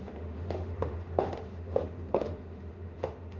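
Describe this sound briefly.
Wooden spatula stirring and scraping beef mince around an aluminium pot as it fries.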